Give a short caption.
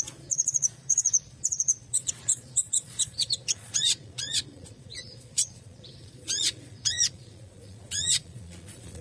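Male sunbird singing: bursts of rapid, very high-pitched chirps, thin trills and quick twitters, with short pauses between phrases. A faint steady low hum runs underneath.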